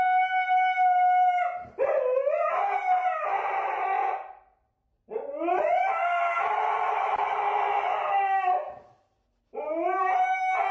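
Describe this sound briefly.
Husky howling.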